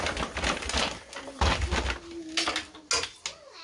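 A wooden coat hanger with a garment is hung on a metal coat rod: coat fabric rustles, there is a heavy knock about one and a half seconds in, and the hanger's metal hook clicks sharply onto the rod near the end.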